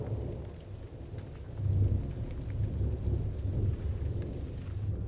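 Thunder rumbling over steady rain, the rumble swelling about one and a half seconds in.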